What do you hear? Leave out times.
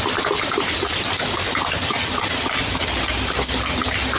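A fox eating egg from a bowl, lapping and chewing: faint, rapid wet clicks and smacks, a little louder now and then.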